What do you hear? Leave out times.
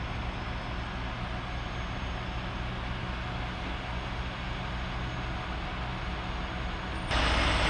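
Heavy diesel engines of lowbed semi trucks running steadily: a deep, even rumble with no revving.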